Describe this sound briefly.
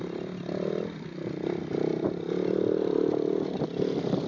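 AJP PR4 enduro motorcycles' single-cylinder four-stroke engines revving unevenly off-road.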